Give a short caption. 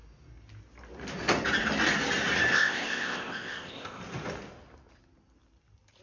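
The roll-up rear cargo door of a U-Haul box truck being pulled down.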